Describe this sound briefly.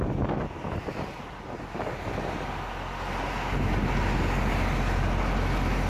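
Freeway traffic noise: cars and trucks passing close by, engines and tyres in a steady wash.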